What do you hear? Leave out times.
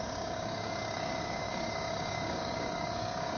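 Machinery running steadily: a constant mid-pitched whine over an even rumbling hiss.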